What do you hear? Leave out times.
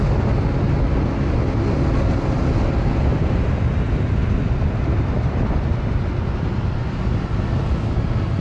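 Motor scooter engine running under way, with wind noise on the microphone.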